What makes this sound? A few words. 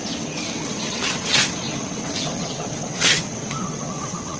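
bird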